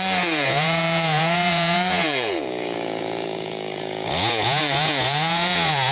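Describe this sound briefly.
Two-stroke Husqvarna chainsaw at high revs cutting into a tree trunk, its pitch sagging and recovering again and again as the chain bogs in the wood.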